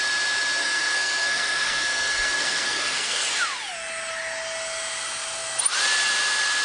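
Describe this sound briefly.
Dyson Airstrait blowing hot air in wet mode: a steady rush of air with a high motor whine.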